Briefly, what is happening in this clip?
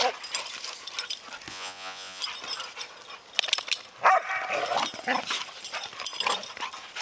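Dogs barking and vocalizing as they play-fight, in several bursts.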